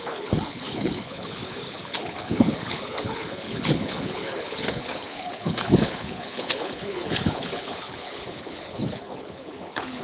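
Choppy open-sea water splashing and slapping as a swimmer strokes through waves, with irregular splashes about once a second over a steady high hiss.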